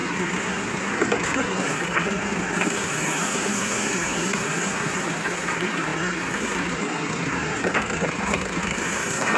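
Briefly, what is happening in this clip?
Diesel engine of a Manitou TLB 844S backhoe loader running steadily while the backhoe arm digs, with occasional sharp knocks from the arm and bucket working.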